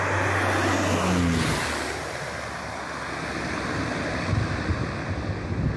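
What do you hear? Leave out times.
Air Tractor 402B crop duster's turboprop engine and propeller.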